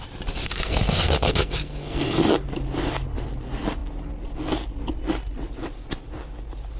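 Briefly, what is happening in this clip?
Biting and chewing hard freezer ice coated in buckwheat flour: sharp crunches and cracking with a steady run of small crackles between bites.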